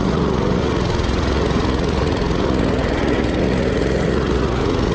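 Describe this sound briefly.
Gasoline walk-behind push mower running steadily while cutting tall grass, its engine pitch wavering a little under the changing load.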